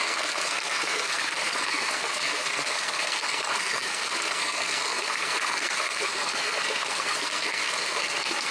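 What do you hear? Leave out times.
A natural water cascade running steadily: an even rush of falling water with fine splashing and trickling, and hardly any deep rumble.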